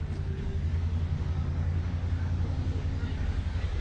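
Steady low engine rumble with an even fast pulse, like a motor vehicle idling close by.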